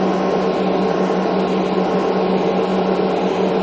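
Power Mac G5's cooling fans running at high speed during boot from a Linux live DVD, before the system's fan-control modules have loaded: a loud, steady whir with a steady low hum.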